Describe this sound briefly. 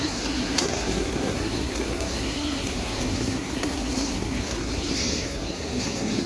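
Steady rain falling on woodland canopy and leaves: an even hiss with scattered sharp drip hits.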